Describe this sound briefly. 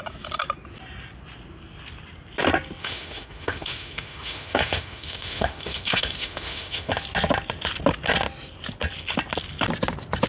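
Hands pressing and patting raw minced lamb flat on a paper-lined metal tray.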